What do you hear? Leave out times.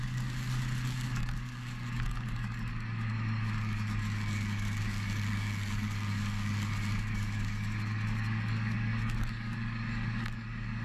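Motorcycle engine running under way, heard from a camera mounted on the bike. Its note holds steady, climbs slowly as it pulls.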